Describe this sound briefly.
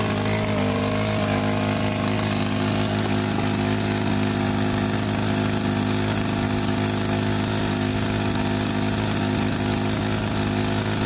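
Saito 91 four-stroke glow engine of a model aircraft running steadily on the ground after an overhaul.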